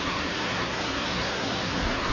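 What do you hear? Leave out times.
Steady, even rushing roar of Jog Falls, a tall multi-stream waterfall heard across its gorge.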